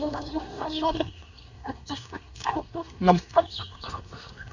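Several hens clucking close by as they feed, with a drawn-out wavering call in the first second followed by short clucks and quick sharp taps.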